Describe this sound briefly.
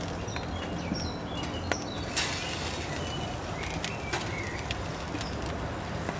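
Birds chirping in the background, with scattered sharp clicks over a faint low hum.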